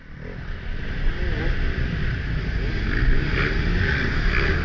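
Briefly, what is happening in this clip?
Enduro dirt bike engine heard close up from on board, running hard with the revs rising and falling as the throttle is worked over rough ground.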